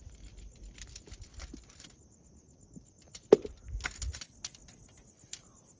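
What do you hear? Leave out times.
Crickets trilling steadily in the background, with bursts of rustling tent fabric and clacks of tent poles being handled.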